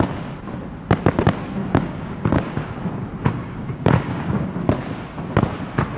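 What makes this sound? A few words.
fireworks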